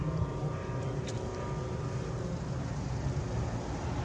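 Rotax 582 two-stroke engine and propeller of a Loehle 5151 Mustang ultralight replica running steadily in flight overhead.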